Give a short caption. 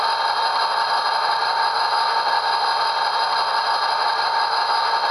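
Sound decoder in an HO scale Rapido F40PH-2D model playing steady diesel locomotive engine sound through its small onboard speaker as the model runs at crawling speed. A few short, higher sounds come and go over the steady engine sound.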